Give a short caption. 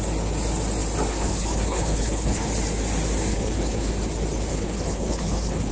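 Peanut thresher driven by a Mahindra 585 DI tractor, running steadily under load as the groundnut plants go through.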